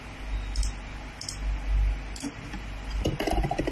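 Computer keyboard and mouse clicks: single sharp clicks spaced under a second apart, then a quick run of keystrokes near the end.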